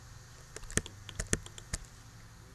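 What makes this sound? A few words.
keyboard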